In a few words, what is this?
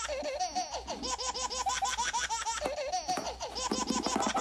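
squeeze bottle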